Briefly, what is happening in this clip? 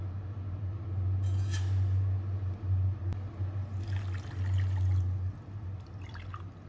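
Water poured from a glass into a stainless steel pot, with a few sharp knocks of metal cookware on the stove grate, over a steady low rumble.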